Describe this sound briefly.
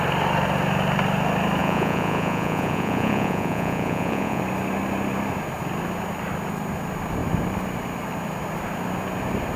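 Kawasaki Brute Force ATV engine running as the ATV ploughs through deep standing water on a flooded trail.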